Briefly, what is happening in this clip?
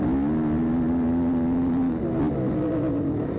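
Motocross dirt bike engine at race speed, its pitch rising and falling again and again as the throttle is worked and gears change, heard close up from the rider's helmet.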